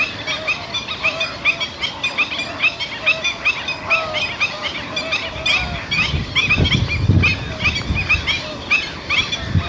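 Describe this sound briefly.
A large flock of greater flamingos calling continuously: many overlapping goose-like honks and gabbling calls.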